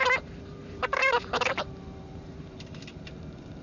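An animal calling twice, high-pitched with a wavering pitch: a short call at the start, then a longer one about a second in.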